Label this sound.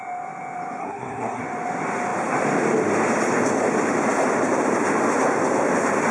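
level crossing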